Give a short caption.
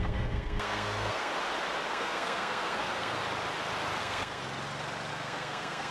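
Steady rush of a rocky mountain stream, with the small single-cylinder engine of a Honda Monkey Baja motorbike running faintly beneath it as the bike rides along the gravel road.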